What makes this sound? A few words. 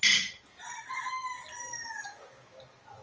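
rooster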